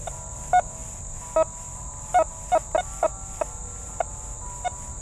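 Nokta FORS Core metal detector giving short, broken beeps at irregular intervals as its coil sweeps over a rusty nail. There is no solid repeating tone: this is the nail's iron response alone, with the dime that lay beneath it removed.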